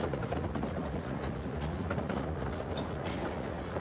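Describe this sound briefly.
A 15-inch gauge miniature railway train running along the line, heard from an open carriage.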